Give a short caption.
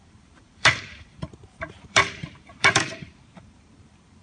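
Yellow plastic toy bat striking a batting tee and its ball in a series of sharp knocks.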